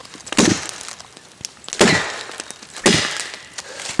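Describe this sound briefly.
Hatchet chopping into a fallen oak limb.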